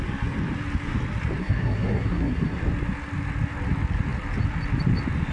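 Wind buffeting the microphone of a camera on a moving bicycle, a steady low rumble with a fainter hiss above it.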